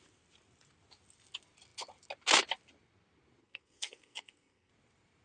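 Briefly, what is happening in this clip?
Metal kebab skewers and a thin aluminium pan clinking and scraping on a campfire grill grate as the food is handled.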